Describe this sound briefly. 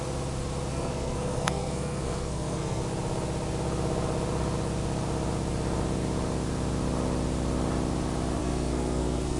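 FPV multicopter's electric motors and propellers droning steadily in low, slow flight, a stack of steady tones that wavers a little with throttle and grows gradually louder.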